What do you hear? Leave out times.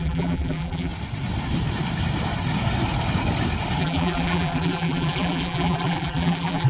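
Tractor engine running steadily.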